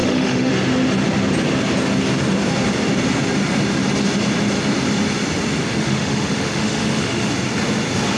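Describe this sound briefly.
An ET22 six-axle electric freight locomotive approaches and passes at speed, hauling a freight train of tank containers and covered wagons.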